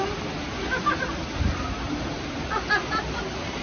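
Steady rushing of rain falling, with a few short bits of voices.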